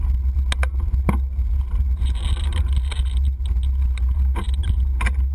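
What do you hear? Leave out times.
Mountain bike riding down a rough dirt trail, heard through a stem-mounted GoPro in its housing: a steady low rumble of wind and trail vibration, with frequent clicks and knocks as the bike rattles over bumps.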